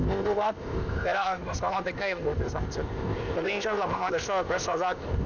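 A man talking, with short pauses, over the steady low drone of a river vessel's engine.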